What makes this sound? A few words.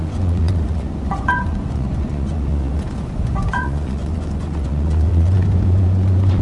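truck engine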